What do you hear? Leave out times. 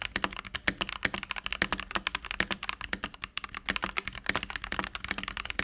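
Fast, continuous typing on a NuPhy Halo65 mechanical keyboard fitted with tactile Gateron G Pro Brown switches: a dense run of keystrokes.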